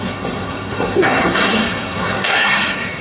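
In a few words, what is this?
ringing strike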